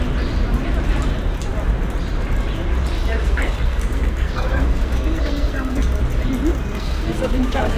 cars, cyclists, tourists
the city, the country & me: july 7, 2013